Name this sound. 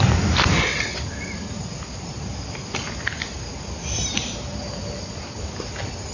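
footsteps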